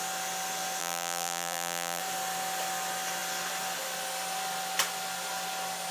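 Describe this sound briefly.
Stick vacuum cleaner running steadily with a motor whine.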